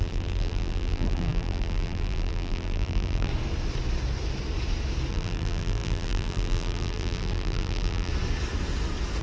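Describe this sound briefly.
Wind rumbling on the microphone over low vehicle and street noise, steady throughout.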